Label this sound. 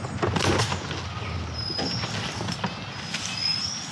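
branches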